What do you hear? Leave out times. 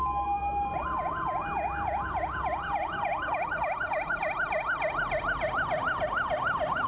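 Sirens of several fire engines sounding at once.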